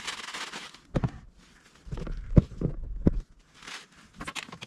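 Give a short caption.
Paper towel rubbing and rustling against small steel revolver parts, broken by frequent light clicks and knocks of metal parts being handled.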